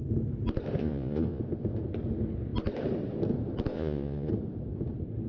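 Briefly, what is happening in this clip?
Many fireworks and firecrackers going off at once.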